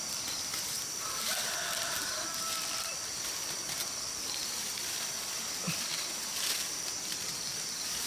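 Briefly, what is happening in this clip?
Steady high-pitched trilling of crickets and other field insects.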